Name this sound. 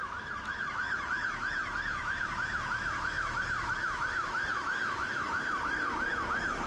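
siren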